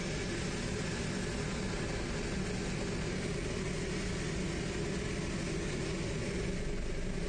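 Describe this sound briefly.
Loud, steady engine noise at a Boeing 737-800's pushback.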